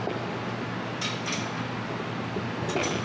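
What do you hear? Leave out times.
A few light metallic clinks and knocks, scattered and irregular, over a steady low hum.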